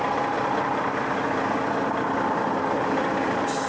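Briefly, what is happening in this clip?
Pickup truck's engine idling steadily.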